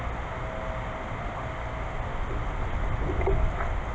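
Wind rumbling on the microphone, with a small knock about three and a half seconds in as a plastic bottle is set down on a wooden table.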